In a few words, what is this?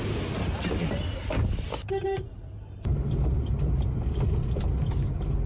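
car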